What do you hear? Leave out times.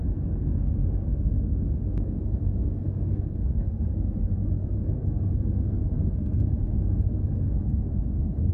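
Vehicle driving on a gravel road, heard from inside the cabin: a steady low rumble of engine and tyres.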